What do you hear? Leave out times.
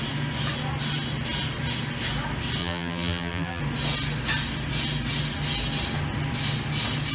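Welding arc of an automatic pipe-welding system laying the fill and capping passes on a pipeline joint. A high hiss and crackle pulses in a quick, even rhythm over a steady low machinery hum.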